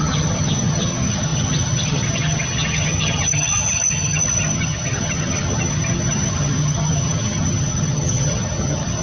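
Small birds chirping in quick runs over a steady low rumble of background noise, with a thin high whistle about three and a half seconds in and one short call near the end.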